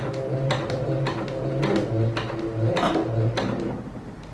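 Domestic electric sewing machine stitching a seam: the motor hums under a regular ticking of the needle mechanism, and it stops shortly before the end.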